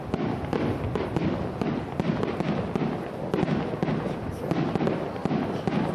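Fireworks exploding in a rapid, irregular string of sharp bangs, several a second, over a continuous low rumble.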